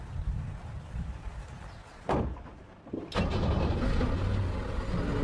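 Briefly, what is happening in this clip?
A few sharp clunks.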